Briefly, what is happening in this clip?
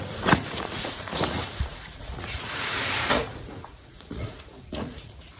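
Canvas bedroll cover and cotton sheet being handled and pulled into place: fabric rustling and sliding, with a few knocks.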